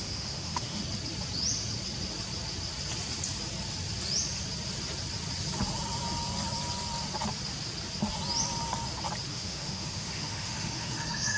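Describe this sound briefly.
Outdoor forest ambience.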